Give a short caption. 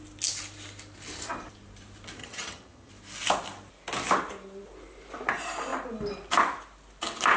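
Onion being peeled with a knife, dry papery skin crackling and tearing.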